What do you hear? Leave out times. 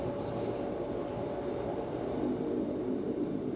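Bombardier Dash 8-300's Pratt & Whitney PW123 turboprop engines and propellers heard from inside the cabin while taxiing: a steady drone with a constant hum.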